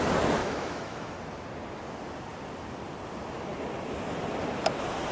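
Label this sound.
surf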